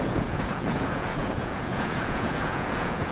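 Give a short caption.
Steady wind rush on the microphone of a bicycle-mounted action camera moving at about 30 km/h.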